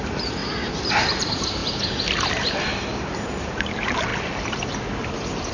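Water lapping and light splashing as a wels catfish moves at the surface beside the boat, with one brief, louder splash about a second in.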